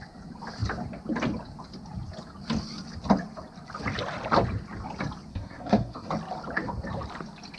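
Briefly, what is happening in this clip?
Water slapping and lapping against the hull of a small Woods Bee sail-and-oar boat under way, with irregular knocks from the boat and its rigging.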